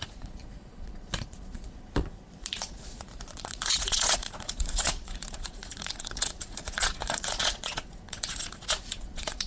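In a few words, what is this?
card pack wrapper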